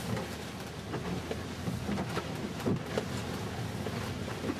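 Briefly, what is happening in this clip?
Rough sea heard from inside a small sailing trimaran's cabin: a steady rush of water and wind along the hull, with spray spattering against the cabin window in many quick sharp taps.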